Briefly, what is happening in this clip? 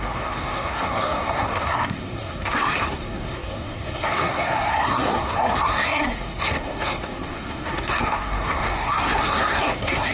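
Brushless electric motor of a Traxxas Stampede RC truck whining in repeated spells as the throttle is worked, the pitch rising and falling. Short bursts of tyre noise and knocks come in between as it runs over loose dirt and bumps.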